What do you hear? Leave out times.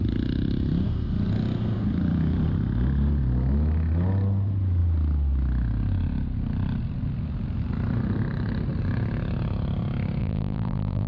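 Off-road 4x4's engine running as it crawls along a rough, muddy track, with the revs rising and falling in slow swells several times.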